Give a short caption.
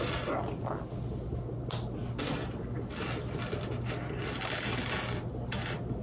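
Lego pieces clicking and clattering against each other as they are handled, with a few longer rattling stretches.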